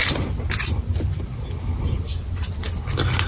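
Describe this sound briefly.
Board-game cards and pieces handled on a tabletop: a few faint, sharp taps and slides as cards are moved and set down.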